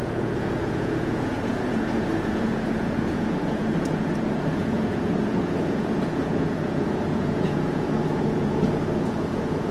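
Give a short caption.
Diesel railcar's engine idling, a steady hum heard from inside the passenger saloon.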